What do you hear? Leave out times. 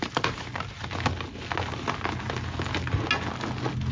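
Reformed gym chalk blocks crushed and crumbled between the fingers: dense crunching and crackling with frequent sharp snaps, broken by a couple of brief lulls.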